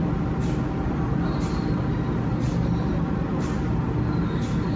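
Steady low background hum of room noise, with a faint soft hiss repeating about once a second.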